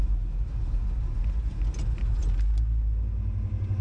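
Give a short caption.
A 1957 Chevrolet Bel Air's 350 V8 with headers and dual Flowmaster exhaust, heard from inside the cabin while driving. A deep exhaust rumble swells under throttle several times and eases off between.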